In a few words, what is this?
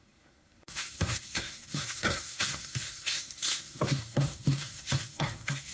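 frying eggs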